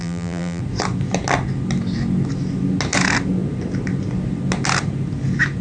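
Small copper-plated steel euro cent coins being flipped over by hand on a plastic lid: a few sharp light clicks as they are picked up and set back down, the loudest about three seconds in.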